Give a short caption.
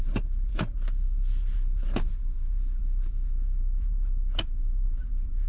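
Range Rover idling with a steady low hum heard from inside the cabin, under a series of sharp clicks and knocks from the interior controls and seat being worked.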